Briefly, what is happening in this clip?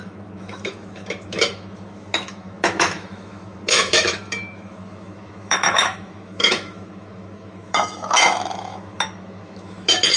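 Steel kitchen bowls, pots and utensils clinking and knocking together in about fifteen irregular strikes, some ringing briefly.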